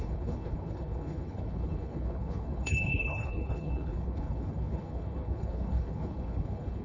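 A single bright, bell-like ding about three seconds in, ringing out for about a second over a steady low background rumble.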